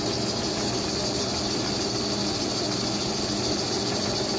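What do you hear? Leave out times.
Stuart Turner S50 model mill steam engine running steadily on steam, with a fast, even beat from the engine over a steady steam hiss.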